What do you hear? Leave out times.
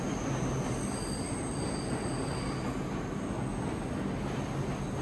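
New York City subway train moving on the rails with a steady loud rumble.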